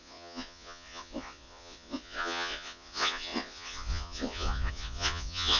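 Hands squelching and sloshing through wet mud. Scattered soft wet clicks at first, then denser splattering squelches from about two seconds in, with a low rumble under the last two seconds.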